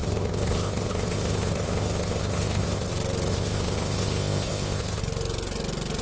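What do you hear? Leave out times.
Small wooden boat's motor running steadily under way.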